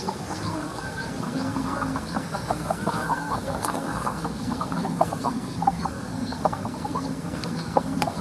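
Broody hen sitting on a clutch of eggs, clucking in short low calls. Quick, high chirping goes on steadily in the background.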